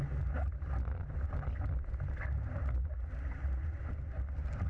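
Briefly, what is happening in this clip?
Heavy wind rumble on the microphone and water rushing and splashing along the hull of a Shaw 650 sportsboat sailing at speed.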